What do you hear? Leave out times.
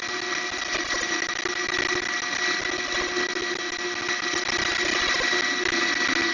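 Combine harvester running while cutting corn, heard from inside the cab: a steady mechanical hum with several high, steady whines.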